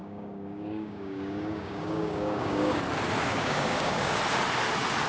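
Pickup truck engine humming steadily on a snow-covered road. About two and a half seconds in, a louder, even rushing of tyres on snow and slush takes over.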